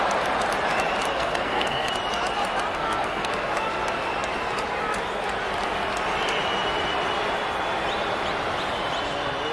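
Players and spectators shouting indistinctly and clapping in celebration of a goal, loudest at the start and tailing off, over a steady outdoor hiss.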